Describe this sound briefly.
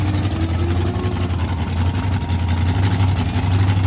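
Monster truck engine idling and revving.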